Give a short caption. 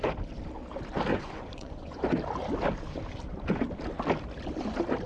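Paddle strokes in seawater from a stand-up paddleboard.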